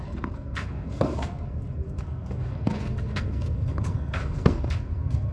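Tennis rally: racket strikes on the ball every second or two, the loudest about a second in and again near the end. Quick footsteps scuff on the clay court between the shots.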